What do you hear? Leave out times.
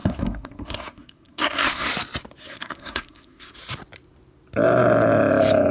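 Cardboard mailer being cut and torn open with a utility knife: a few short scraping, tearing noises.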